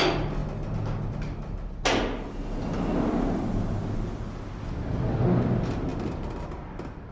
1, place des rencontres 26500 bourg-les-valence
Bourg-lès-Valence, France